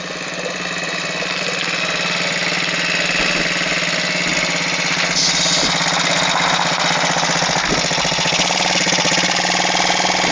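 Small engine of a child's quad bike running at low speed, getting steadily louder as the quad draws near, and louder again near the end as it passes close.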